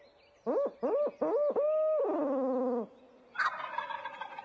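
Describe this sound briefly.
Barred owl locator call hooted through cupped hands: two phrases of hoots.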